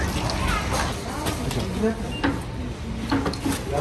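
Background chatter of people talking nearby, quieter than the main voice, with a few light clicks and knocks.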